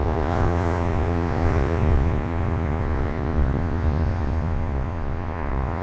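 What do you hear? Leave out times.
Traffic on a busy multi-lane boulevard.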